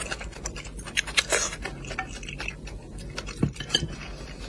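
Close-miked eating of braised fish: a rapid run of wet mouth clicks and chewing noises, with clinks of utensils against a dish and one louder knock about three-quarters through.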